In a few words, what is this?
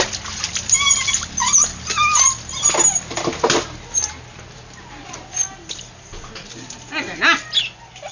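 dog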